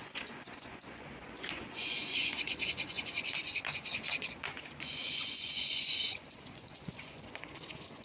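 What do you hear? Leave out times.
Jingling and rattling, with blocks of high chiming tones that start and stop sharply and a few low notes underneath.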